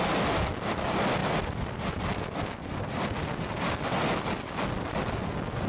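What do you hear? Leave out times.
Strong gusty wind buffeting the microphone at an open car window, a loud rushing noise that swells and drops in quick gusts.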